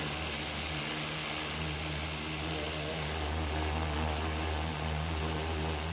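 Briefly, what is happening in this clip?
Greenworks 2000 psi electric pressure washer running, its motor and pump humming steadily under the hiss of the water jet spraying the boat.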